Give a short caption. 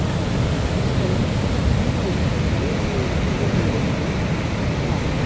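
Steady rushing noise of Niagara Falls' water, continuous and unbroken, with people's voices faintly in the background.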